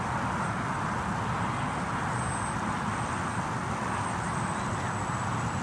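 Steady drone of a distant radio-controlled Yak 55 model airplane in flight, with wind rumbling on the microphone.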